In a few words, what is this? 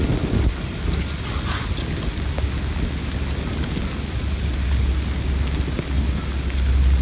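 rain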